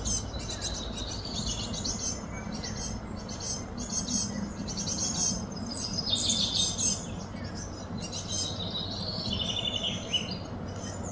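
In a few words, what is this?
bird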